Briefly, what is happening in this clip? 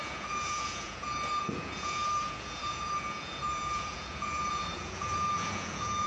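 A truck's reversing alarm beeps over and over at one steady pitch while the diesel engine of a tractor unit runs at low revs, backing a double-container trailer.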